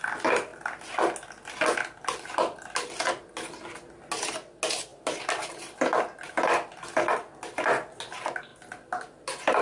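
A spoon scraping and tapping against a stainless steel mesh strainer in repeated strokes, about two a second, as thick watermelon and beetroot pulp is pressed through the sieve.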